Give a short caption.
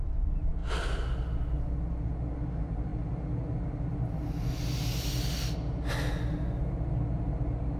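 A steady low rumbling drone.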